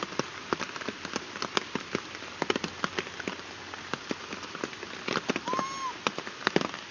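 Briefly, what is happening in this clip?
Heavy rain falling steadily, with many close raindrops ticking sharply on surfaces over a constant hiss.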